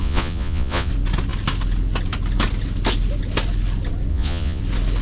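Ram ProMaster cargo van cabin noise while driving: a steady low rumble with irregular clicks and rattles.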